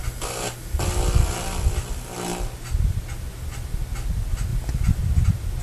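Noise from a VHS tape starting to play on a TV and VCR, picked up by a handheld camera, before any picture or soundtrack: a steady low rumble with scattered clicks and a faint hum in two short stretches.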